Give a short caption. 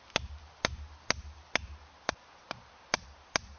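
A sheath knife being knocked down into the cut end of a green wood stick to split it.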